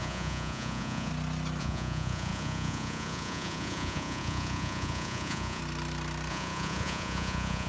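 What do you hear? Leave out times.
Small petrol engine of a red walk-behind rotary tiller running steadily while its tines churn through wet concrete.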